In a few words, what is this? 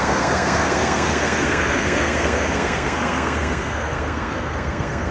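wind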